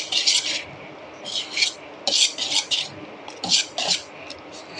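Wire balloon whisk beating thick, still-lumpy flour batter in a stainless steel bowl, the wires scraping the metal in quick strokes that come in bursts of two or three with short pauses between.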